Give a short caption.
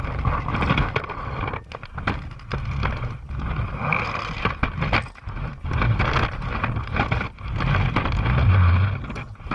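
Lego monster truck driving across a wooden floor, its motor running and wheels rolling, heard close up from on board. The sound is loud and dense.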